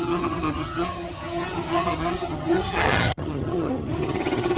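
A sport motorcycle's engine held at high revs during a rear-tyre burnout, its pitch wavering up and down. It cuts off abruptly a little past halfway, and another motorcycle engine takes over, revving.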